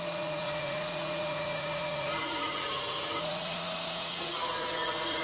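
Angle grinder with an 80-grit flap disc grinding down welds on a steel Honda Izy mower deck: a steady motor whine over the hiss of abrasive on metal. The motor's pitch drops slightly about four seconds in.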